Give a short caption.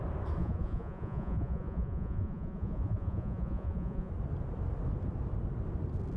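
Twin-engine jet airliner climbing out after takeoff, its engines at takeoff power making a loud, steady, deep rumble as it flies away.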